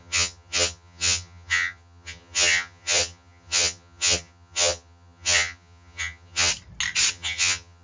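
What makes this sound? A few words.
spray paint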